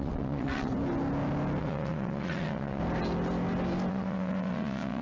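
Rally car's engine heard from inside the cockpit, pulling hard under acceleration, its pitch climbing steadily through the middle, with a few short sharp noises along the way.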